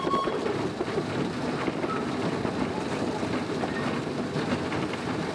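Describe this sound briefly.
Miniature railway train running along the track with a steady rumble and clatter of the carriage wheels.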